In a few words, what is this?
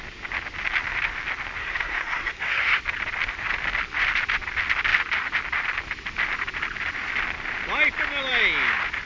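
ocean surf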